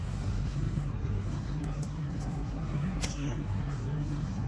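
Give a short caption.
A steady low hum throughout, with faint rustling of grosgrain ribbon being handled.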